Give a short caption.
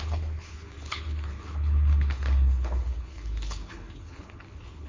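Pages of a large hardback coffee-table book being turned one after another: paper swishing and rustling.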